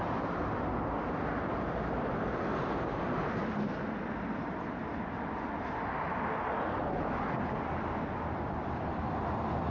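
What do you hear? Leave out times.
Steady traffic on a dual carriageway: cars and diesel lorries passing, their tyre and engine noise swelling and fading as each one goes by.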